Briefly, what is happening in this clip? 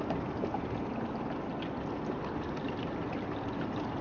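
Steady rushing and splashing of water around a small fishing boat, with scattered faint drips and ticks.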